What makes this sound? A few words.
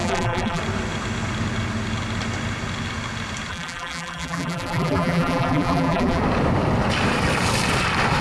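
car engine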